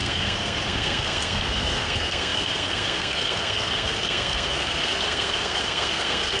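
Heavy rain beating on a pop-up tent camper, heard from inside: a loud, steady hiss with a low rumble underneath.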